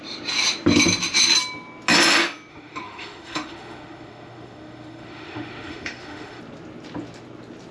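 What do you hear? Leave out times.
Dishes and metal clattering and clinking in two bursts.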